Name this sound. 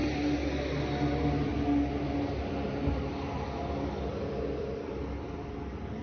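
engine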